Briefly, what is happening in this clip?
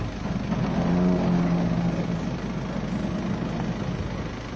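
A vehicle engine running steadily with a rough rumble.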